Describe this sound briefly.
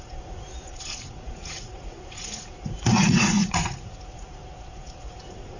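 Metal pasta server scraping and knocking against a frying pan as sauced spaghetti is lifted.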